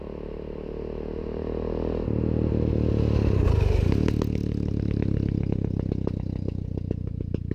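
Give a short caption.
Suzuki DR-Z400S single-cylinder four-stroke running through a Higashi aftermarket exhaust, accelerating toward the microphone and shifting up several times, each gear a rising note.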